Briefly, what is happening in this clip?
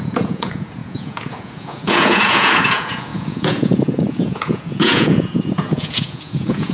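Basketball bouncing on a concrete court and knocking off the backboard and rim as a dog chases it: a series of separate sharp knocks.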